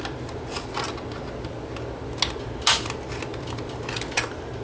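Plastic casing of a portable CD player being worked apart by hand at its seam: scattered small clicks and scrapes, with a sharper click about three seconds in and another near the end.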